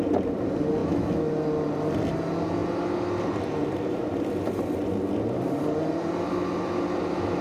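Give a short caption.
Car engine and tyre noise heard from inside the moving car.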